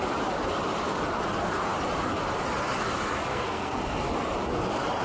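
Ocean surf breaking and washing up a sandy beach: a steady rush of waves, with some wind buffeting the microphone.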